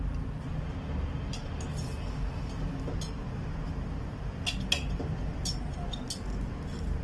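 Scattered light clicks and clinks of kitchen utensils, a metal ring cutter pressed into semolina dough on a pan and hands at a glass bowl, over a low steady hum.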